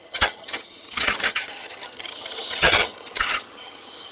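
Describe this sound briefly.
Handling noise as a curtain and window are opened: a run of sharp clicks and knocks with short rustling bursts.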